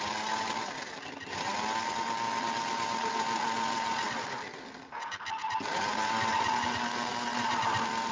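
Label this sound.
mixer grinder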